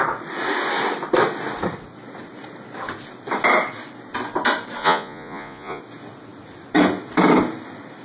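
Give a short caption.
Dishes and cutlery clattering at a kitchen counter during food prep: a string of separate knocks and clinks at uneven intervals.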